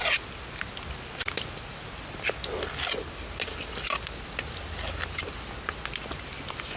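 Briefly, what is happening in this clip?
Pot of crabs boiling in broth.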